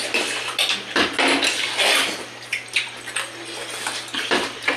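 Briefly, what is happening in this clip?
Eating by hand from steel plates: irregular wet squelches and smacks of rice and curry being mixed and chewed, with light clinks on the plates.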